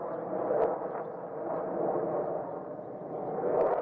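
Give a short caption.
Jet engines of a formation of twin-engine fighter jets flying over: a steady, rumbling roar with some crackle.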